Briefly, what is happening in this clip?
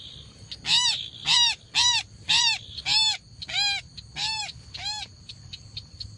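Repeated call of a rail of the kind trapped as 'chàng nghịch' (red-eyed crake).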